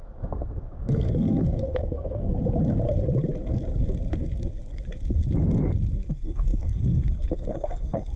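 Underwater sound picked up by a diver's camera: a muffled low water rumble that swells twice, with scattered faint clicks.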